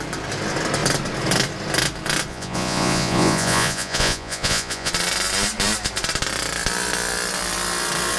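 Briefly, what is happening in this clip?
Yamaha RXZ's single-cylinder two-stroke engine with an open exhaust, running loud and being revved.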